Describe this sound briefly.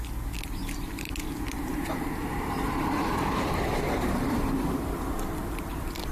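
A kitten crunching dry cat food, with scattered crisp crunches as it chews.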